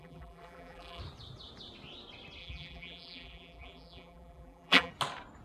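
A custom Redman recurve bow is shot: two sharp snaps close together a little over four and a half seconds in, the string's release and the arrow, with another sharp knock about a second later, as the arrow strikes.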